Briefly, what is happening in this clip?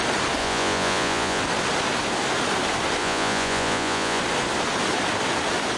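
Fast-flowing canal water rushing and churning into whitewater, a loud steady rush.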